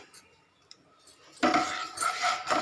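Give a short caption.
Kitchen utensils against a non-stick kadhai.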